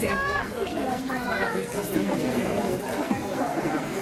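Group of people chatting, several voices overlapping in conversation.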